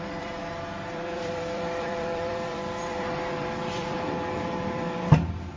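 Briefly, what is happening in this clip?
Enerpat VB30S vertical baler's hydraulic pump running with a steady whine, growing a little louder as it presses the bale.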